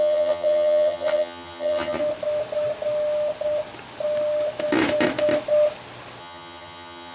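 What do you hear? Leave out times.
Elecraft K3's CW sidetone, a steady tone of about 600 Hz, keying Morse code sent from a memory.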